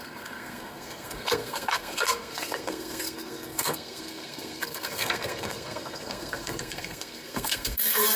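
A few sharp knocks of pine boards being handled and set in place. Near the end a cordless drill starts up and runs steadily.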